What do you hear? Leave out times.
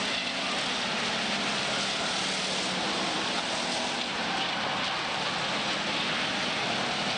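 A pack of Pure Stock race cars running at speed around a short paved oval, their engines blending into one loud, steady drone.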